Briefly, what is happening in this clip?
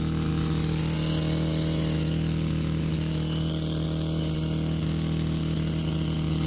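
Stihl KM 131R KombiMotor's small 4-MIX engine running steadily at an even pitch, driving a power scythe attachment.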